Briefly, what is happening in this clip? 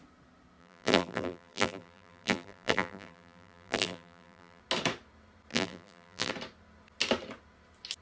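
Small plastic and glass cosmetic items clicking and knocking as they are set down one by one into plastic drawers and organiser bins.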